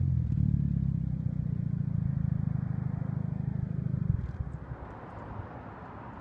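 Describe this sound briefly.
Hyundai Genesis Coupe 2.0T's turbocharged four-cylinder idling through its exhaust and revved several times, each rev rising and falling in pitch.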